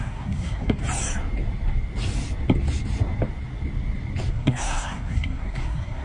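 Stylus tip tapping and stroking on an iPad's glass screen: about four light ticks and a few short brushing strokes.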